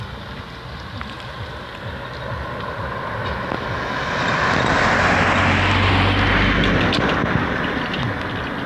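A motor vehicle driving past: engine and tyre noise swell over several seconds, loudest about two-thirds of the way through, then fade away.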